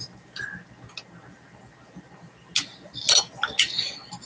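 Metal pin-back buttons clicking and clinking against each other as they are handled. Quiet at first, then a few sharp clicks from nearly three seconds in.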